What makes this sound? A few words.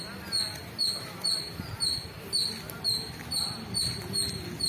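insect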